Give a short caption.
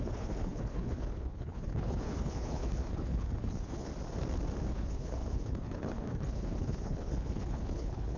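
Motorcycle riding at road speed, heard from a camera mounted on the bike: a steady rush of engine, tyre and wind noise.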